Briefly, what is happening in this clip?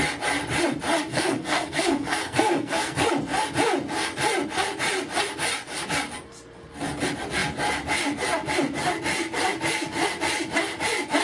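A thin steel saw blade sawing back and forth into a small wooden block held in a bench vise, cutting a kerf with quick, even strokes.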